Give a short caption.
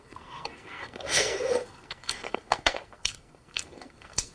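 Close-miked eating of crispy fried fast food: two people biting and chewing, with irregular crisp crunches and wet mouth clicks throughout.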